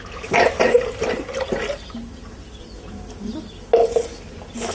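Milk poured from a plastic jug into an aluminium pot, splashing and trickling for about the first two seconds. A single sharp knock with a brief ring comes about four seconds in.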